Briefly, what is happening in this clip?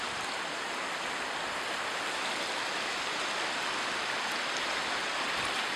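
Salzach river in flood, its swollen brown water rushing steadily past the bank wall.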